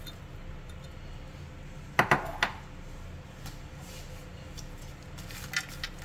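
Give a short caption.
Kitchenware clatter.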